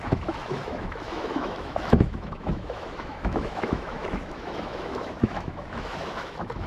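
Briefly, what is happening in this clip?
Kayak paddles dipping and splashing in seawater in an uneven run of strokes, with water sloshing against the hull and a few louder splashes or knocks. Wind noise on the microphone runs underneath.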